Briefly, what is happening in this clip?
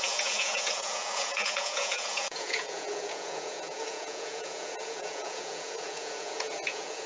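Pork frying and sizzling in a pot, stirred with a wooden spoon that knocks and scrapes against the pot, the knocks thickest as tomatoes are scraped in from a plate.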